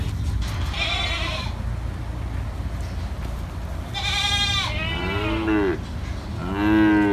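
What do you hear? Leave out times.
Holstein calves mooing: a series of short moos, each rising and falling in pitch.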